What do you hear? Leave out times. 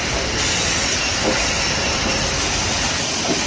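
Heritage passenger carriages rolling past along a platform.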